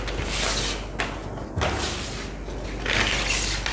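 Paper rustling and light handling clicks as ballot papers are unfolded and handled, in two soft bursts about half a second in and about three seconds in.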